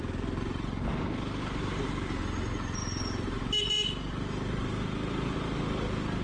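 Motorcycle engine running steadily as it is ridden at low speed, heard from the rider's seat. About three and a half seconds in, a vehicle horn gives a short double toot.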